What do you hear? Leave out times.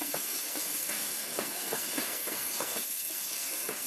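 Freight wagons (open gondolas and hopper cars) rolling past close by: a steady rumble of wheels on rail, with repeated clicks as the wheelsets cross rail joints.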